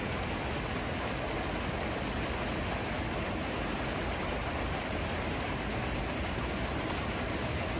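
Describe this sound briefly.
Water from a small rockwork fountain cascade pouring steadily into a pool: an even, unbroken rush of falling water.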